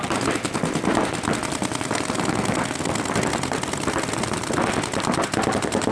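Paintball markers firing fast strings of shots, many sharp pops a second.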